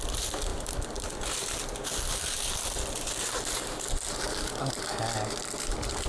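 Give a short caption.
Small plastic zip-lock bags of diamond painting drills handled and crinkled close to the microphone: a continuous rustling with many sharp crackles.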